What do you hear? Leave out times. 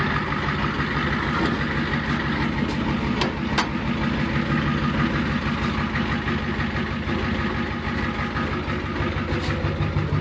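Ford F350's 7.3-litre V8 diesel idling steadily.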